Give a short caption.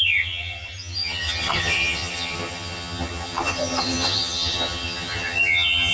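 Songbirds singing in short trilled phrases and chirps, several times over, above faint outdoor background noise.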